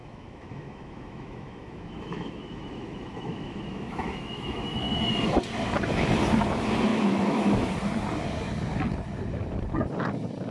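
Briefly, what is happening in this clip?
A red Meitetsu electric train approaches and runs past along the platform. A thin, high, steady tone is heard as it comes in.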